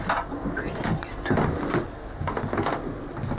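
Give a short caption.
Low, indistinct talk and whispering, with scattered light clicks and knocks of objects being handled.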